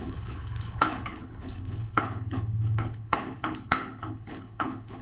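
Spatula stirring and scraping chopped cashews and almonds as they fry in a little ghee in a kadai, with a soft sizzle and sharp scrapes roughly once a second.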